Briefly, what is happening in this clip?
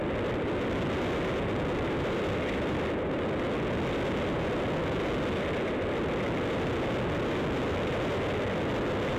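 Loud, steady wind rumble buffeting the microphone of a body-worn camera on a skier going fast down a giant slalom course, mixed with the hiss of skis on snow.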